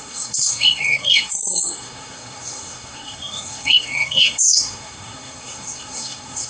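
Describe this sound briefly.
A caged tledekan gunung, a blue-and-orange flycatcher, singing.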